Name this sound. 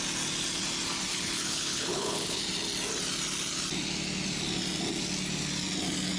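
spray gun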